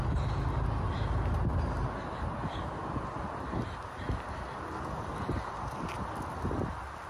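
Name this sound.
hood latch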